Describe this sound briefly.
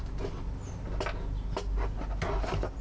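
Handling noise: a plastic power adapter, its cords and a small pump being picked up, moved and set down on a wooden workbench, making a string of irregular clicks and knocks over a steady low rumble.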